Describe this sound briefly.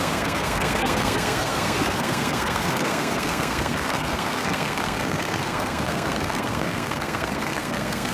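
Steady rushing of a swollen, flooding river mixed with falling rain.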